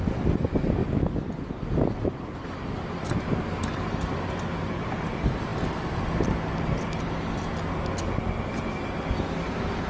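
Wind buffeting the microphone in gusts, strongest in the first two seconds, over the steady low drone of the car ferry's engines. A few light ticks come through in the middle.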